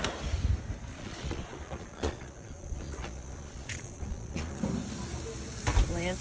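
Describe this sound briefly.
Footsteps and phone-handling noise while walking through a house and out a door, with several sharp clicks and knocks along the way.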